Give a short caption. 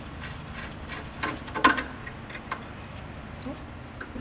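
Wrenches clinking on the radiator's transmission cooler line fittings as they are loosened: scattered sharp metallic clicks.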